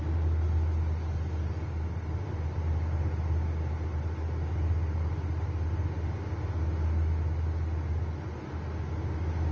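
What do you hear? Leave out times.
Carrier 30GT air-cooled chiller running.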